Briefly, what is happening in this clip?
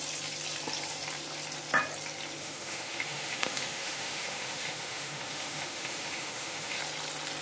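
Onion paste frying in hot oil in a nonstick kadhai, a steady sizzle and bubbling as it is stirred.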